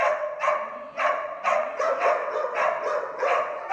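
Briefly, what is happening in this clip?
A dog barking.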